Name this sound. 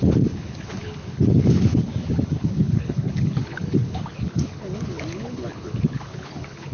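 wind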